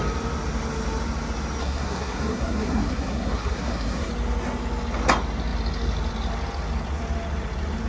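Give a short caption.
Kobelco SK250 excavator's diesel engine running steadily under load, a low drone with a higher tone that rises and fades as the hydraulics work the arm while it digs and loads earth into a dump truck. A few sharp knocks stand out over the drone.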